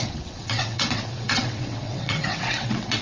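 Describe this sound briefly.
Bolinhos de chuva (dough balls) deep-frying in hot oil in an aluminium pot: a steady sizzle full of sharp crackles and pops, with a metal spoon stirring and turning them in the pot.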